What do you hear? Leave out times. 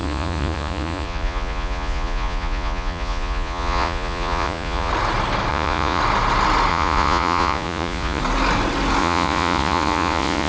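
KAMAZ 6x6 truck's diesel engine running under load while towing on a cable, its pitch rising now and then as it is revved.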